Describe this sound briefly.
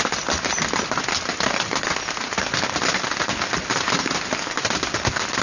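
Steady rain falling, heard as a dense, irregular patter of individual drops ticking close by.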